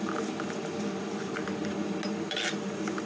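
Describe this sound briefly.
Wooden spoon stirring thick pancake batter in a glass mixing bowl: soft wet mixing with scattered light knocks and clinks of the spoon against the glass.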